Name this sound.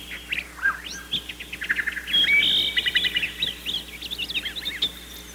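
songbird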